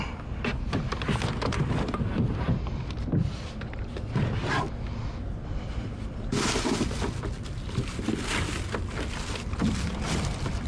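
Low wind rumble on the microphone with scattered knocks and rattles of gear being handled in a small plastic boat; a louder hiss comes in about six and a half seconds in.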